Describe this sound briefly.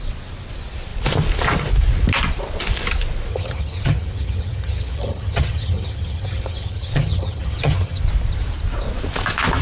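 Bamboo poles being handled and set into a fence.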